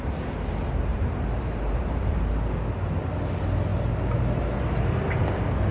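Steady low rumble of outdoor background noise, growing a little louder about three and a half seconds in.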